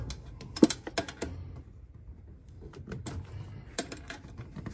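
Irregular metal clicks and clinks as the alternator is worked into its adjustment bracket by hand: a few sharp taps in the first second and a half, and another cluster about four seconds in.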